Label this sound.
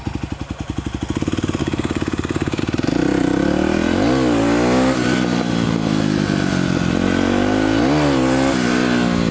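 motorcycle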